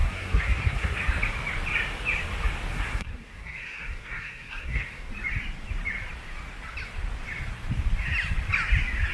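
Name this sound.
crow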